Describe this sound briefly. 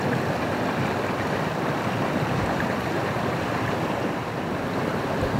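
Small mountain torrent's water rushing steadily over rocks.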